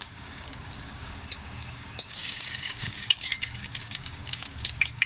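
Whole spices (cumin and fennel seeds, with cloves, cardamom and cinnamon going in) sizzling and popping in hot oil in a pressure cooker. The crackle turns denser and louder about two seconds in, as fresh spices hit the oil.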